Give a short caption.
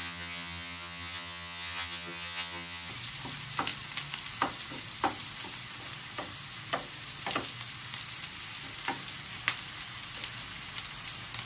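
Sliced onions frying in a nonstick pan, a steady sizzle with scattered small clicks and taps as a wooden slotted spatula stirs them. The onions are being sautéed until they brown as the base of a curry.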